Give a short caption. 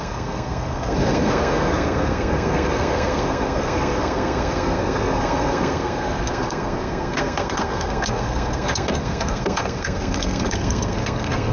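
Steady in-cab rush of road, wind and rain noise from a car driving on a wet road in a storm.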